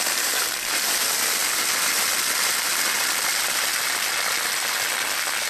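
Water rushing steadily from opened outdoor taps on a pipe manifold and splashing onto the ground, pressure-testing a pump-fed water line; it gets louder about a second in as more taps are opened.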